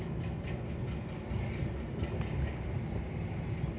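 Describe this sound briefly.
Steady engine and road rumble from inside a moving van, with a few light rattles and clicks.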